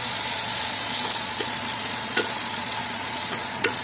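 Sliced onions, green chilli and coriander sizzling in oil in a metal frying pan while a wooden spoon stirs them, with a few light knocks of the spoon against the pan.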